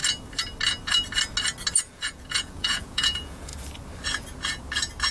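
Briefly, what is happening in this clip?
Loose steel lug nuts clinking and rattling as they are spun off the wheel studs by hand and gathered in the palm, in quick runs of small metallic clicks.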